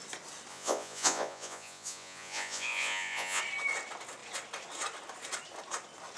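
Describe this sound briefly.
Scattered knocks, clicks and scrapes of a hand working up inside a jet ski's fiberglass hull to grab a part.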